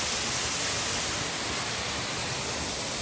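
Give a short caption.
Waterfall heard close up.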